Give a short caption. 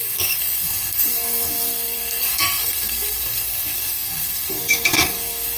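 Veal shanks searing in a hot stainless steel pot with a steady sizzle, the stage where the meat is browned to seal it. Sharp metal clinks sound over it.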